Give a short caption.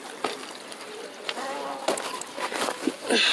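Scattered light crackles and clicks of handling and steps on dry garden litter.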